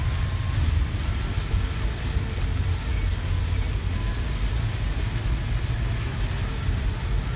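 Steady road noise inside a car driving on a wet road in heavy rain: a constant low rumble of engine and tyres under an even hiss of rain and spray.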